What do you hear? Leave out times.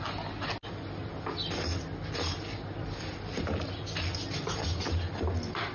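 Metal spatula scraping and clattering against a steel pan as whole coriander seeds, dried red chillies and peppercorns are stirred and dry-roasted over a gas flame.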